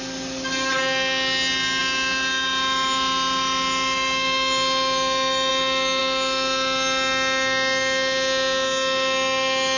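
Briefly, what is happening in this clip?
CNC router spindle running with a steady high whine while milling aluminium.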